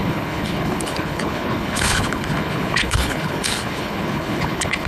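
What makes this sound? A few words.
ferro rod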